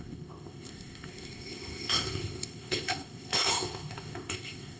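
Metal cutlery clinking against a dinner plate: a few sharp clinks, the loudest about three and a half seconds in.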